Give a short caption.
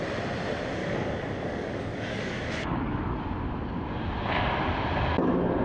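Ice hockey rink sound: skates scraping on the ice under a steady wash of arena noise.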